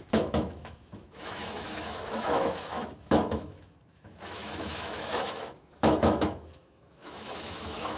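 Grill scraper dragged across a metal grease drip tray, scraping old dried grease droppings off into a trash bin: a run of rasping strokes, each a second or two long, with a few sharp knocks.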